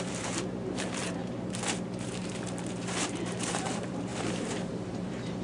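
Plastic bread bags crinkling and rustling several times as loaves are handled and stacked into a shopping cart, over a steady low hum.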